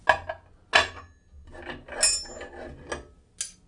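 Steel open-end spanners and a metal vernier caliper being handled on a wooden table: a string of sharp metallic clinks and knocks with a little scraping, one cluster about two seconds in ringing briefly.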